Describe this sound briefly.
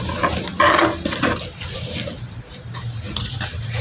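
Cardboard box being handled and rummaged by hand: scattered knocks, scrapes and rustles of cardboard.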